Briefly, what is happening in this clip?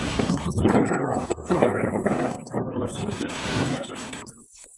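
Wind buffeting the microphone over choppy lake water, with waves slapping and splashing around a capsized small sailing dinghy.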